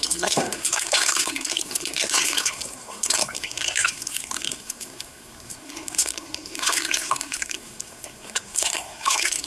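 Water trickling and dripping in a kazan as cut beef feet are covered with warm water to soak, in irregular splashy bursts with a lull around the middle.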